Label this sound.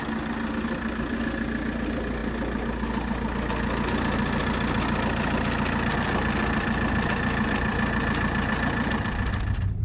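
car engine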